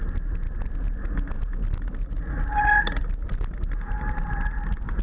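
Mountain bike rattling down a rocky dirt trail, with tyres on stones, clicks and clatter over a steady low rumble of wind and vibration on the mounted camera. A brief high squeal, typical of the bike's brakes as it slows into a switchback, sounds twice: about halfway through and again near the end.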